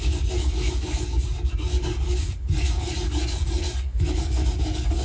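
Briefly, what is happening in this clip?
A rag rubbing back and forth along the bare fretboard and frets of an Epiphone Casino guitar, cleaning it with the strings off. The rubbing is faint and steady.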